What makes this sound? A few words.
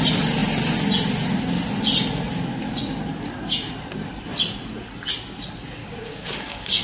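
bird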